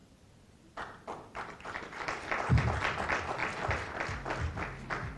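A quick, even run of sharp clicks, about four a second, starting about a second in, building up and then fading near the end.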